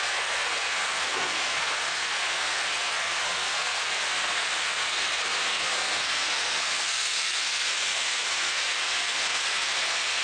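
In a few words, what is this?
car wash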